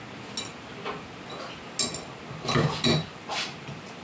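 Several faint, sharp clicks and light taps, scattered irregularly: a glass oil-lamp chimney knocking against the metal burner as it is lowered into place.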